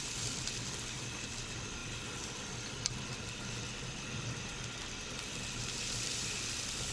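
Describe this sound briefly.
A steady low hum under a noisy background.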